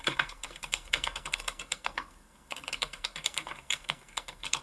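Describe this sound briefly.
Typing on a KBDfans Tofu 60% aluminium keyboard with lubed Sakurios silent linear switches (62 g), an aluminium plate and GMK keycaps.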